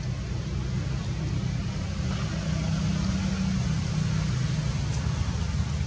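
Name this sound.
background noise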